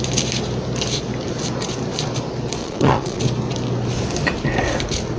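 Paper rustling and crinkling as a paper airplane wing is folded and its crease pressed down by hand, with one sharp knock a little after halfway.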